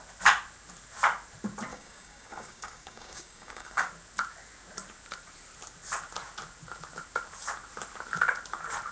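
Puppies nosing and pushing a plastic bottle on a carpeted floor: a few sharp plastic clacks and scratchy crinkles, over a steady hiss.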